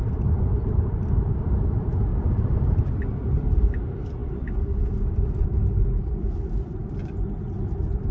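Steady road and tyre rumble inside the cabin of a Tesla electric car while it drives along a paved road.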